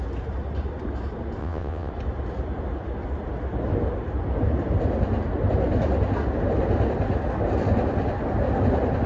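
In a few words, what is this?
train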